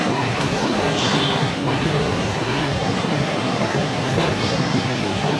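Busy city street ambience: a steady wash of motorbike and car traffic noise, with faint voices of people nearby.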